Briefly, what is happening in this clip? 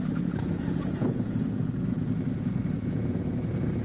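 Motorcycle engine running steadily.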